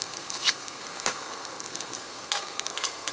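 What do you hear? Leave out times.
Wood campfire crackling with scattered sharp pops.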